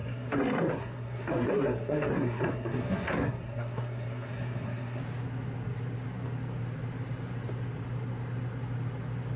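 CruxGG Trizone air fryer's plastic basket drawer clattering as it is slid back into the fryer, a few knocks and scrapes ending in a sharp click as it seats, over a steady low hum. Near the end a short high beep as its touch control panel is pressed.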